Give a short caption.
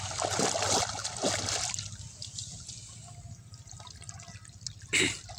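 Shallow water splashing and sloshing as a bamboo basket and a pole are worked through the muddy edge of the water.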